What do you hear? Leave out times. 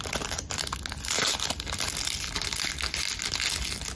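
A trading card pack wrapper being torn open and crinkled by hand.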